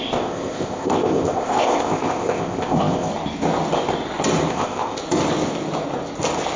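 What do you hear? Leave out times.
Footsteps scuffing and crunching on the dirt-and-debris floor of a brick bunker.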